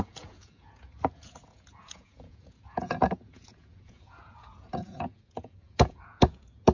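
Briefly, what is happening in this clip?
Knife chopping food on a cutting board: a few separate knocks.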